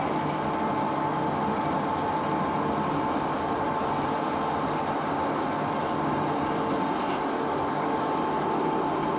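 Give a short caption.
Edgwick lathe spinning up with its four-jaw chuck.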